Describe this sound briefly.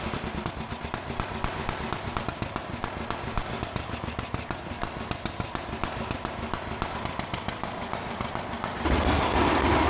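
Vintage Moto Guzzi horizontal single-cylinder engine running at idle, each firing stroke a distinct, evenly spaced knock.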